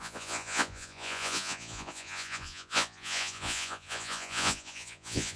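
Crinkling and crackling of a blind-box pin's packaging being handled and opened, with many sharp crackles.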